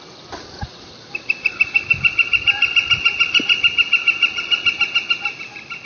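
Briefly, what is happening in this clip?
Northern flicker giving its long call.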